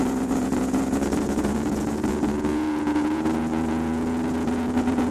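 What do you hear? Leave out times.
Freshly rebuilt three-rotor rotary engine of a Mazda RX-7 FD3S idling, heard at the tailpipe. The idle is loud and slightly choppy.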